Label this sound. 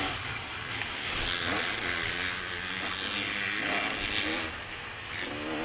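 dirt bike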